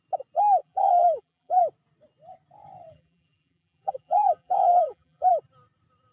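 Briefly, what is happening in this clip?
Spotted dove cooing.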